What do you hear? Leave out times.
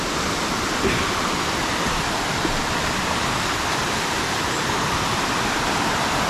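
River rapids.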